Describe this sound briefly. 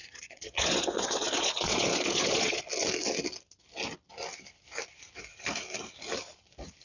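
Plastic mailer bag being torn open by hand, its film ripping and crinkling.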